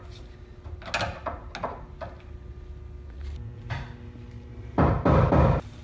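Scattered knocks and clunks of hand work, with a louder cluster of heavy thuds about five seconds in.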